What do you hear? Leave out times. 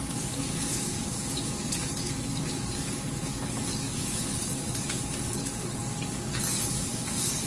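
Meatballs sizzling as they fry in hot olive oil in a skillet, a steady hiss with many small pops of spattering oil and a faint steady hum underneath.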